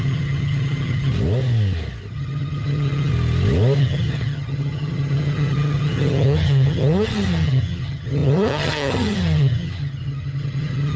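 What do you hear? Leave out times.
2012 BMW K1300R's 1,293 cc inline-four idling through a full-system Akrapovic titanium exhaust.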